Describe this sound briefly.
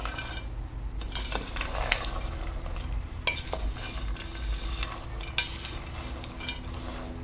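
Peanuts being stirred in a dry pan as they roast, the kernels rattling and scraping against the pan with scattered crackles. The crackling is the sign that the peanuts are almost ready.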